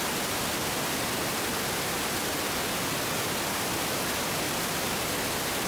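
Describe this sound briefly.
Steady, even hiss like static, filling the whole range with no rise or fall and covering any sound from the field.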